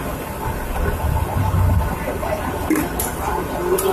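Street-stall kitchen sounds: a low background rumble that swells briefly, and two sharp knocks close together about three seconds in as the cook works dough on a cutting board beside a griddle.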